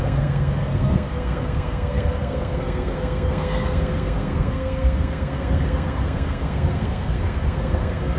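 TriMet MAX Siemens S70 light rail train running between stations, heard from inside the passenger car. A steady low rumble of the wheels on the rails carries a faint, nearly steady whine.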